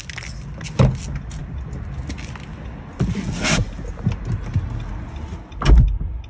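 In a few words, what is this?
hazard flasher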